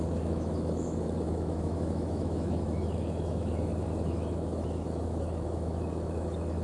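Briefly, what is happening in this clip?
A steady low hum with several even, low tones, with a few faint high bird chirps over it.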